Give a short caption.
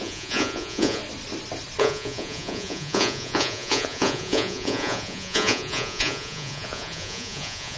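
Chopped onions and green chillies being mixed by hand in a stainless steel bowl: irregular scraping and clinking of the bowl, some knocks leaving a short metallic ring.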